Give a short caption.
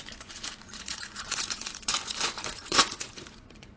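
Foil trading-card pack wrapper being torn open and crinkled by hand.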